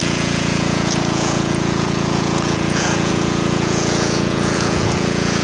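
Kingmax motor pump's engine running steadily at a constant speed, a continuous even engine drone while it pumps irrigation water through the hoses.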